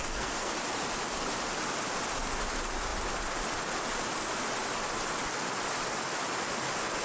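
A mountain stream rushing over a small rocky cascade, a steady, even rush of water.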